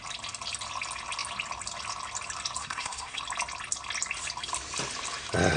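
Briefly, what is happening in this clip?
A thin stream of milky, water-contaminated engine oil trickles from the oil-pan drain hole and patters into a drain pan.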